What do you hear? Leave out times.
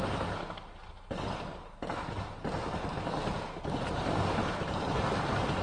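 Wind buffeting the microphone.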